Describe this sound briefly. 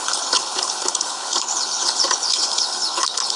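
Small birds feeding on a tray of sunflower seeds: rapid, irregular clicks and taps of beaks pecking and husks cracking and scattering.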